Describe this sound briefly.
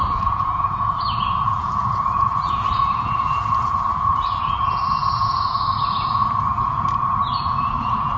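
Chorus of 17-year periodical cicadas: a steady, unbroken drone from many insects calling at once.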